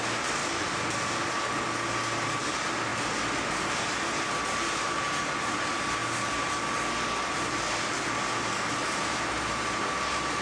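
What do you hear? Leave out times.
Stick (SMAW) welding arc from a 600 A welding rectifier, a steady crackling hiss as the electrode runs a weld on rusty steel sheet pieces, with a steady high whine underneath.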